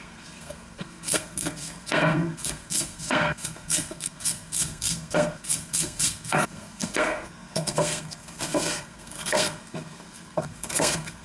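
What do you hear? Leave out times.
Kitchen prep sounds.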